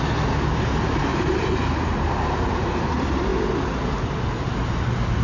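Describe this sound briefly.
Road traffic on a busy city street: cars, minibuses and buses running and passing, with a steady engine hum.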